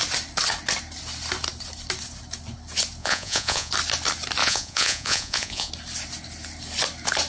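A deck of tarot cards being shuffled overhand by hand: runs of quick, irregular card flicks and slaps, with two short lulls between the runs.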